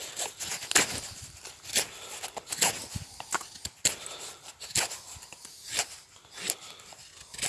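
Knife shaving a wooden stick to a point: sharp scraping strokes of the blade, roughly one a second, with smaller scrapes between.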